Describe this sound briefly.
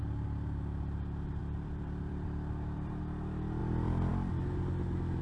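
Ducati motorcycle's V-twin engine running at road speed, with wind rush on the helmet microphone.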